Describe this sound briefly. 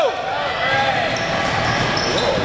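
Basketball sneakers squeaking on a hardwood gym floor.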